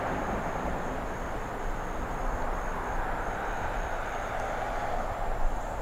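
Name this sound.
vehicle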